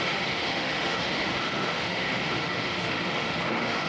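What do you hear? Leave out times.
Jet airliner engines running with a steady rushing noise, over a short high beep that repeats at an even pace.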